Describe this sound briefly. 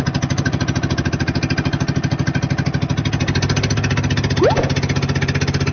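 Small pump-boat engine running steadily, with rapid even firing pulses.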